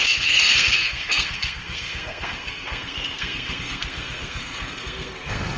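Honda scooter's small engine running at idle with an uneven low putter, with a burst of rustling in the first second. The low rumble steps up about five and a half seconds in.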